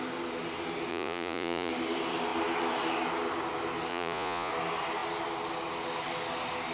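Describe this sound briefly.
ATR 72-600 twin turboprop taxiing, its propellers and engines giving a steady droning hum made of several low notes.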